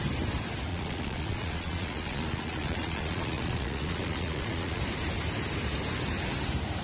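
Torrent of muddy floodwater rushing down a slope, a loud steady rush of water.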